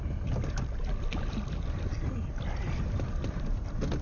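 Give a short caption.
Wind buffeting the microphone on an open boat, a steady low rumble with a few light knocks.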